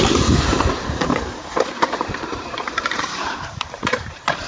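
Skateboard wheels rolling over a concrete bowl, with scattered clacks from the board and a sharp clack about four and a half seconds in, the loudest sound.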